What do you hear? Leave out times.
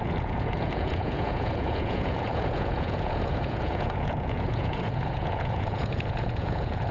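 Steady wind buffeting on the microphone of a bicycle-mounted camera while riding at speed, mixed with the rumble of the tyres on the asphalt road.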